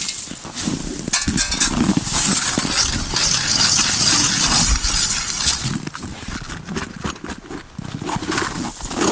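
Hand ice augers cutting through ice: a crunching, scraping grind of the blades chewing into the ice, fainter for a few seconds near the end before picking up again.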